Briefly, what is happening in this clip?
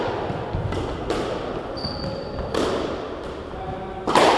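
Squash rally.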